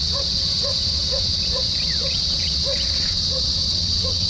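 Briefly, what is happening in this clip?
A steady high-pitched drone of insects.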